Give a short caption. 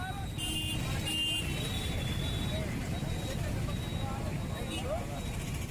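Street crowd noise over a steady traffic rumble, with scattered voices.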